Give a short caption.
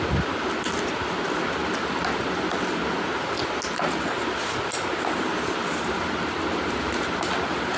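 People eating without talking: about eight sharp, scattered clicks and crunches of chewing and of utensils on plates.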